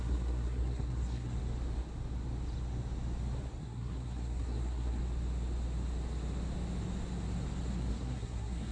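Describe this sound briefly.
City street traffic: a steady low rumble of engines and passing vehicles.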